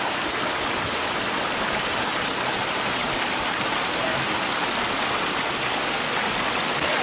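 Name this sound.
water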